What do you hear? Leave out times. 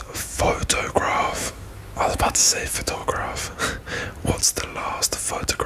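A man whispering close to the microphone, with many short clicks between the words.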